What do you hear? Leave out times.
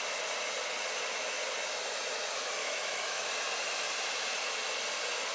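A hair dryer runs steadily on high, blowing wet acrylic paint across a canvas.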